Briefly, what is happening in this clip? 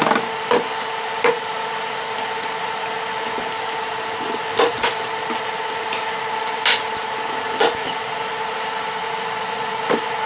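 Sharp clicks and knocks of canvas stretching work, a canvas being pulled and stapled onto a wooden frame, scattered irregularly.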